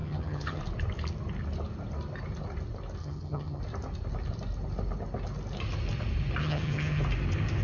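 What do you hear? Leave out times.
Clay pot of black chicken soup simmering, with small splashes and knocks as lotus root, carrot and other vegetables are tipped in from a ladle.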